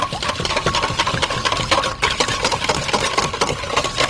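Wire whisk beating eggs and milk in a stainless steel mixing bowl: rapid, rhythmic clicking of the wires against the metal, over a steady faint ring.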